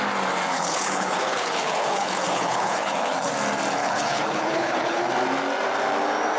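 A field of super stock race cars running at racing speed, several engines overlapping, their pitches rising and falling as the cars pass and work through the corners.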